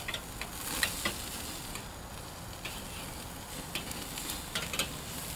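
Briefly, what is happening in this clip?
Hamburger patties and hot dogs sizzling on the grate of a charcoal kettle grill as they are flipped, with scattered clicks and scrapes of a metal spatula and tongs against the grate.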